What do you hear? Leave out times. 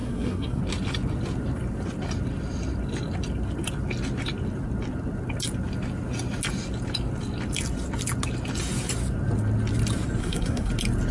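Close-up wet chewing of a bite of chicken pesto pita wrap.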